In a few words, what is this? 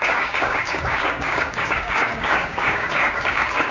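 applause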